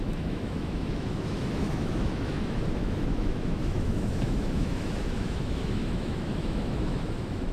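Loud, steady rushing of a waterfall on a mountain stream.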